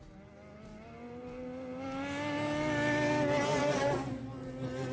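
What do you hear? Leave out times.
Racing snowmobile passing by at speed.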